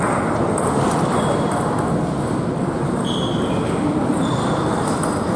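Light, scattered clicks of a table tennis ball on the table and bats over the steady noise of a large hall, with now and then a short high squeak.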